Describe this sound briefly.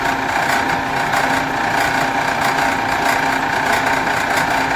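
Sheldon metal lathe running under power.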